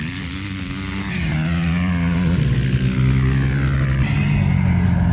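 Off-road vehicle engine pulling away: its pitch climbs over the first couple of seconds, then runs steadily as it grows louder.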